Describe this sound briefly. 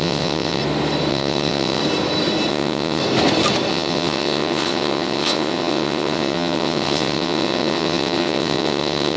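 Car engine and tyre noise heard from inside a moving car, a steady rumble with steady low hums and a few light clicks and rattles.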